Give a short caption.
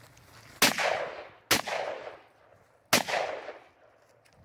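Five gunshots.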